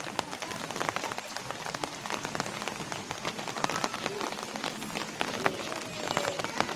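Light rain pattering on a wet lane and its surroundings: a steady soft hiss full of scattered small drip ticks.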